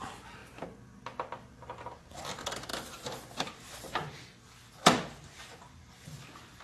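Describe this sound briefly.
Irregular clicks and taps of a hand-held T25 driver and screws working against a motorcycle's plastic body panels as the screws securing the radiator discharge duct to the knee cover are driven in.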